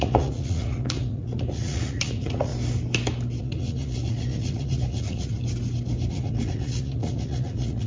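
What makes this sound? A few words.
writing on paper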